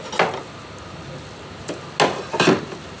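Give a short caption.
Clear plastic sheet crinkling and metal binder clips clicking as a cloth-and-plastic liner is handled and clipped onto the rim of a large metal steamer. The sounds come as a series of short, sharp crackles and clicks.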